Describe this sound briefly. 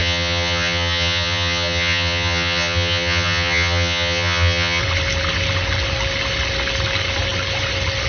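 Steady splash of a swimming pool's water jet arcing into the pool.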